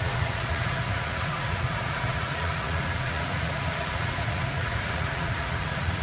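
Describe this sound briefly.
Sawmill headrig running: log carriage and saw working a log into a cant, a loud steady rumble with hiss throughout.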